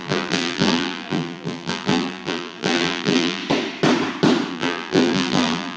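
Punches landing on focus mitts in quick combinations, a string of sharp smacks about three a second, each echoing in the hall.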